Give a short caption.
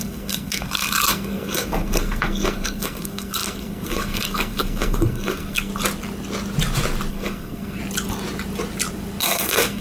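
Close-up chewing and crunching of raw herbs and vegetables, a dense run of small crisp crackles. A faint steady hum runs underneath.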